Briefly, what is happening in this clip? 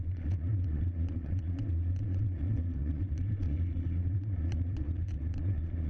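Steady wind and road rumble on a camera riding with a bicycle at racing speed, with many small clicks and rattles from the bike and road surface.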